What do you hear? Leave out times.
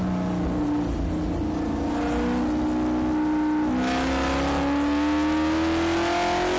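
Spec Corvette's V8 racing engine, heard from inside the car at full race pace. It revs up through the gears, its pitch climbing in long sweeps and dropping at each shift.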